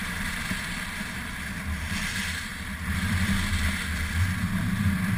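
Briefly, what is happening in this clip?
Wind rushing over an action camera's microphone together with the hiss of skis sliding and carving on groomed snow during a downhill run, swelling and easing in waves.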